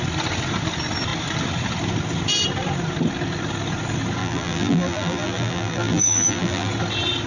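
JCB 3DX backhoe loader's diesel engine running steadily as its excavator arm pushes a concrete pipe section through muddy water. A vehicle horn toots briefly about two and a half seconds in, and short high tones come again a little before the end.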